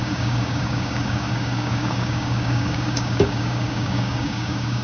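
Stovetop pot of mung bean and bitter melon soup bubbling at a rolling boil, over a steady low hum. A single small click sounds about three and a half seconds in.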